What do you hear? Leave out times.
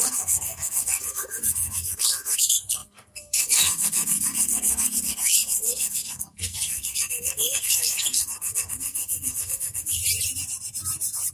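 A 2.5 mm stainless-steel wire eel hook being honed by hand with a sharpening stone.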